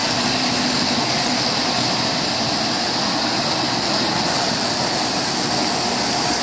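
O gauge model trains running on three-rail tubular track: a steady rolling noise of wheels on the rails and electric motors, with no breaks.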